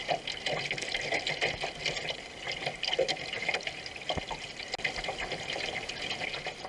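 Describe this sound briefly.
Water gurgling and splashing along the hull of a paddled racing canoe moving at speed, with many small irregular splashes.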